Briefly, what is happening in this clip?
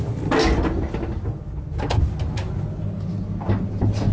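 Train gangway doors between coaches being opened and passed through.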